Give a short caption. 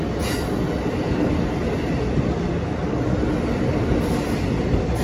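Amtrak Acela Express trainset rolling past along the platform: a steady rumble of wheels on rail from the passenger cars.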